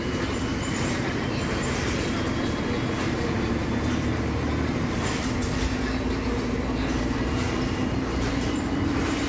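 Mercedes-Benz OM906LA six-cylinder turbo-diesel of an O500U city bus running steadily while the bus drives, heard from inside the passenger cabin together with road noise. The engine note climbs somewhat in the second half.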